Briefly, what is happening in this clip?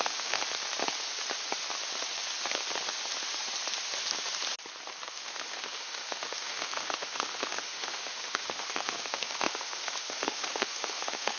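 Steady rain falling on the forest.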